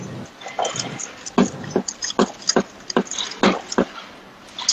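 A metal utensil stirring egg-and-flour batter in a small stainless-steel bowl, clinking against the bowl's side about six times at an uneven pace.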